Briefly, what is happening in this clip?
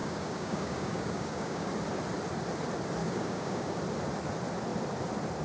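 Water rushing out through a small dam's spillway gates and churning into whitewater below.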